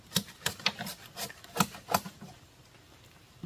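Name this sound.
knocking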